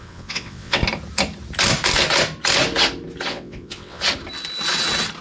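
Tools on the bolts of a Polaris RZR Pro XP primary clutch cover plate: a run of sharp metallic clicks and knocks, loudest about one and a half to two and a half seconds in. A steady hum follows for about a second and a half, then a hiss.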